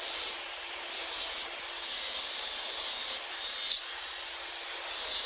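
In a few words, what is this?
wire wheel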